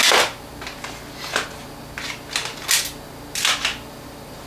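Short, sharp clicks and taps of small hard phone parts being handled during disassembly: one louder click just after the start, then several lighter ones spread over the next few seconds.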